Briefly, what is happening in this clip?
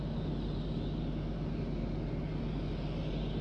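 An engine running steadily at constant speed under a hiss of spraying water.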